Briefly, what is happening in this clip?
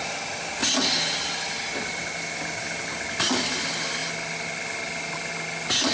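Vertical paste form-fill-seal packaging machine running through its bag cycle.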